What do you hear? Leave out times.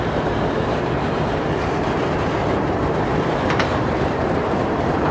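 NSW 44 class Alco diesel-electric locomotive running as it moves slowly along the platform road, a steady engine rumble with rail and wheel noise.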